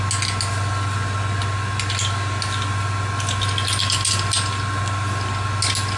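Light clicks and clacks of a miniature metal spinning reel and an aluminium pen fishing rod being handled and fitted together, in scattered small groups with a quicker run of clicks around three and a half seconds in.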